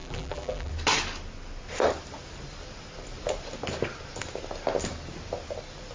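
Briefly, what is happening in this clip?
Kittens playing with toys on a carpeted floor: scattered light taps, knocks and clatters as the toys are batted about.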